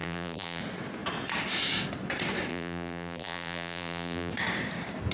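Hoof knife working: a sharp metallic click about once a second, six in all, with soft scraping strokes in between.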